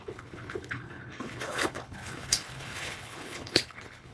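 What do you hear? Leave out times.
Close-up eating sounds of two people chewing and smacking on spicy fried chicken: wet mouth noises and crisp bites, with sharp clicks scattered through.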